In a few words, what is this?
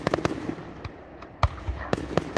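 fireworks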